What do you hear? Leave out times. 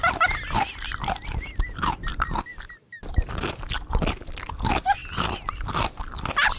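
Close-up eating sounds: a person biting and chewing a mouthful of marble cake, a dense run of mouth clicks and crunches.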